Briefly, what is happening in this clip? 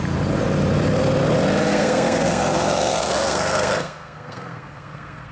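Mercedes C63 AMG Black Series's 6.2-litre V8 with a catless iPE exhaust accelerating hard, its note climbing through the revs.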